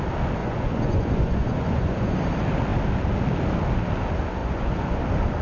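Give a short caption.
Wind rushing over the camera microphone in flight on a tandem paraglider.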